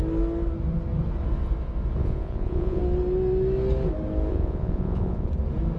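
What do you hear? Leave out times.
Porsche 991 GT3's 3.8-litre flat-six under hard acceleration through the stock exhaust with its valves open.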